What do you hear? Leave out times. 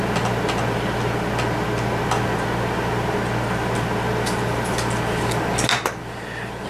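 Steady low hum and room noise at a workbench while a connector is soldered.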